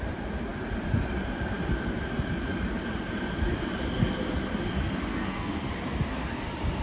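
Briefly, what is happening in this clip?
Hitachi escalator running under a descending rider: a steady low rumble from the moving steps and drive with small irregular knocks, and a faint high whine above it.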